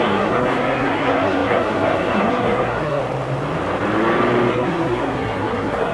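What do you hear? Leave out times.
Car engine running as the car drives past.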